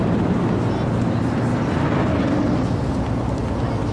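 Steady city street background noise: a low traffic rumble with indistinct voices.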